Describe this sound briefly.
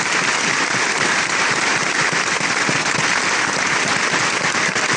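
Steady, dense applause from a large crowd, a continuous wash of clapping.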